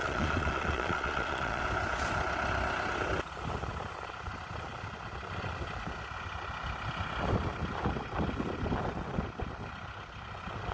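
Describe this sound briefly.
Kubota tractor's diesel engine running steadily with a mini round baler hitched behind, a steady high whine over the engine drone.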